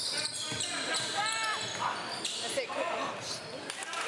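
Live basketball play on a hardwood court in a large gym: the ball bouncing and sneakers squeaking in short rising-and-falling chirps, with players' voices shouting.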